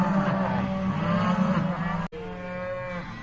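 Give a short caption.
Cattle mooing.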